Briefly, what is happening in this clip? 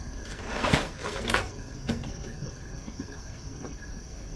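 Steady high-pitched insect chirring, with a few scattered knocks and rustles.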